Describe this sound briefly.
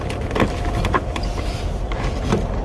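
A handful of light, sharp clicks and taps from fingers handling the loosened plastic section of a pickup truck's under-hood fuse and relay box.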